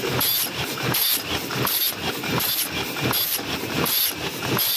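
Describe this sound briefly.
OCM12 paper cup making machine running, forming 12 oz cups.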